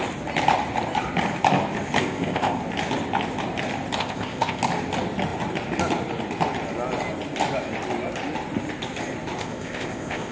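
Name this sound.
horse hooves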